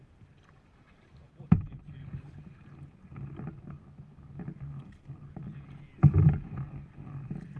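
Kayak pushing through reeds and floating weed, with stems scraping and knocking along the plastic hull. There is a sharp knock on the hull about one and a half seconds in and a louder burst of knocks near the end.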